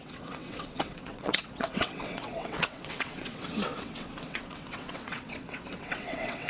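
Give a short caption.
Close-miked chewing of a mouthful of kimchi fried rice, with many small wet clicks and smacks.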